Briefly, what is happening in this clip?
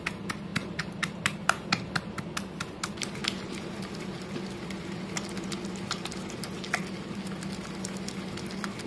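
Stone pestle pounding and grinding wet crushed slate pencil in a stone mortar.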